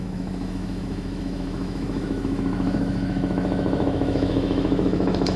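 A steady low mechanical hum with a fast flutter, like a small motor running, growing a little louder over the second half. There are a couple of sharp clicks near the end.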